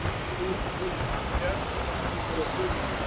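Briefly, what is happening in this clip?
Steady rush of road and wind noise from a car driving through city traffic.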